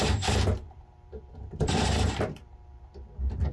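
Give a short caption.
Cordless power driver run in repeated trigger bursts, driving screws into a two-barrel carburetor during reassembly.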